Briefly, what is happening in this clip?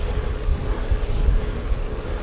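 Wind buffeting the action camera's microphone as a road bike is ridden uphill: an uneven low rumble in gusts, with a faint steady whine underneath.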